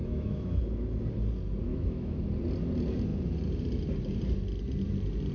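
Motorcycle engines running, their revs rising and falling a few times, over a steady low rumble.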